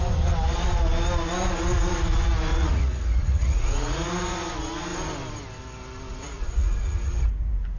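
DJI Mavic Pro quadcopter's motors and propellers whining as it hovers, the pitch wavering, dipping about two and a half seconds in and rising again. The whine cuts off suddenly about seven seconds in as the motors stop.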